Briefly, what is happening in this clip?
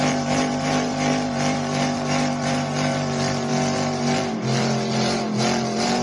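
Car engine running loudly at steady, raised revs, with a slight regular pulse.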